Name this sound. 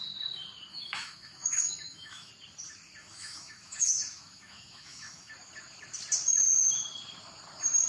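insects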